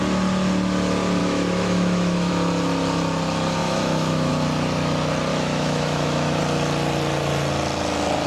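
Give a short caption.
1973 Dodge pickup's engine running hard at high revs while pulling a weight-transfer sled.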